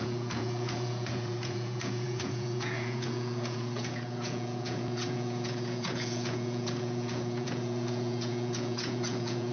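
A steady low electrical hum under a quick run of sharp ticks, several a second and slightly uneven.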